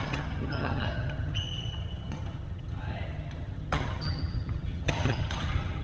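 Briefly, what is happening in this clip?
Badminton rally.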